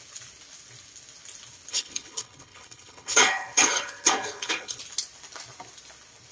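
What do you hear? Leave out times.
Metal utensils scraping and knocking against steel woks as instant noodles are stir-fried, with the frying sizzling.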